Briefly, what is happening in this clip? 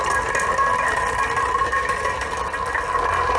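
Small electric motor of a homemade toy car running with a steady whine, its tin-can wheels rattling on concrete as it drives.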